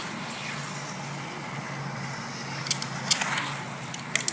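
Battery-powered 80 mm ducted-fan tether car circling the track, heard faintly as a whoosh that swells as it passes, at the start and again about three seconds in. A few sharp clicks come about two and a half seconds in.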